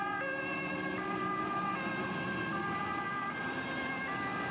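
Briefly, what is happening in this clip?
Several German fire engines' two-tone sirens (Martinshorn) sounding at once at different pitches, each alternating between a high and a low tone, over the running of the trucks' diesel engines.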